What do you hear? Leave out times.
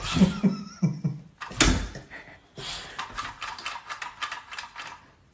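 Boxer dog barking in a string of short, separate bursts.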